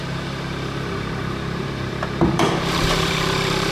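Kia Forte's 2.0-litre GDI four-cylinder engine idling steadily. About two and a half seconds in come two sharp clunks as the hood is released and raised, and the idle sounds louder once the engine bay is open.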